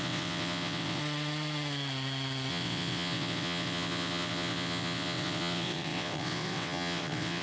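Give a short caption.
Two-stroke chainsaw cutting through a sweet gum limb at full throttle, its pitch sagging and recovering as the chain bites.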